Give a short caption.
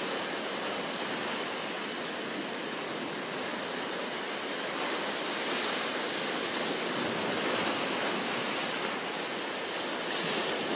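Sea waves breaking over and around a rocky outcrop.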